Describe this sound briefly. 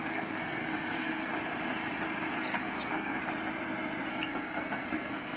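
Caterpillar D9R crawler bulldozer's diesel engine running steadily as the machine works its way along a slope.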